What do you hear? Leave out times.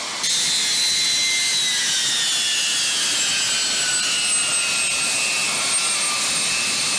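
Jet engines of Air Force One, a Boeing 707 (VC-137C), running with a steady high whine.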